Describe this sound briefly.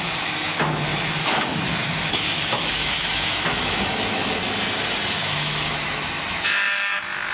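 Parker CCA 120 corner cleaning machine for PVC window frames running.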